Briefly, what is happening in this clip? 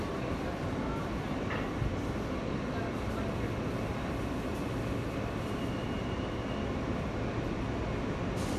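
New York City subway car running on the rails, heard from inside the car as a steady rumble.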